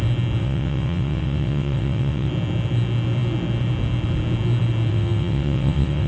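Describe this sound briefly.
Steady low rumble with no distinct events.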